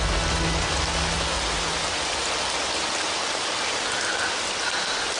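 Steady heavy rainfall, an even hiss of rain on surfaces. A low rumble sits underneath at first and fades out about one and a half seconds in.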